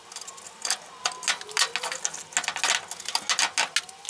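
Steel spring clamps with plastic-tipped handles being opened and snapped onto the edges of a freshly glued plywood frame: a run of light, irregular clicks and clacks.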